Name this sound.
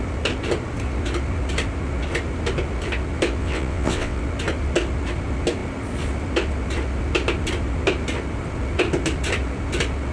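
wok ladle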